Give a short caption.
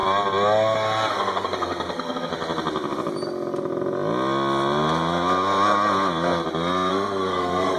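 Small engine of an Arctic Cat 50 youth ATV revving up and down over and over as it is ridden hard.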